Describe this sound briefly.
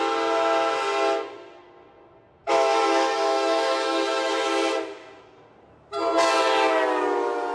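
Nathan Airchime K5LA five-chime train air horn, with a deeper-bored No. 4A bell, blown in six blasts of its chord.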